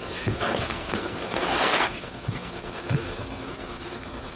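Steady, high-pitched chirring of insects throughout. Over it, bubble wrap and packing in a cardboard box are handled: a crinkling rustle about one and a half to two seconds in and a few soft knocks.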